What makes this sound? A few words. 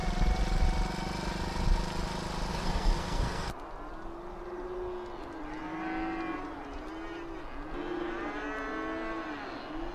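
motorbike, cows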